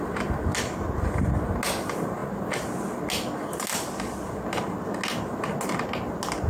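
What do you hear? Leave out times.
Irregular sharp plastic clicks and taps, about fifteen spread unevenly, as the HP ProBook 4420s keyboard is pressed down and snapped into place along its top edge.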